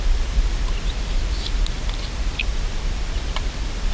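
A few faint light clicks and ticks from handling a frying pan, a spoon and a plastic bottle, over a steady low rumble.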